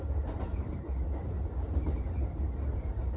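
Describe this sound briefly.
Ichibata Electric Railway 7000-series electric railcar running along the line, with a steady low rumble from wheels and track and a faint steady whine.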